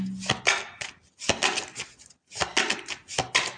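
A deck of tarot cards being shuffled by hand: an irregular run of crisp card snaps and flicks, several a second.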